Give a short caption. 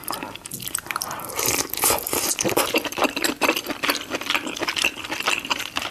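Close-miked chewing and biting of sauce-coated seafood boil food: a dense run of small mouth clicks and smacks, with a couple of brief lulls.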